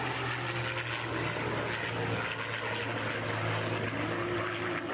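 P-51 Mustang and F-15 Eagle flying past together in formation: a steady propeller-engine drone mixed with rushing jet noise.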